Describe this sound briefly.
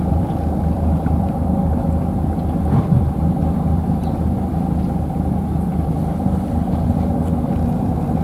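An engine idling steadily, a constant low hum.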